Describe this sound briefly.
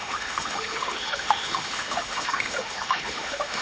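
Shallow woodland stream trickling and babbling over stones.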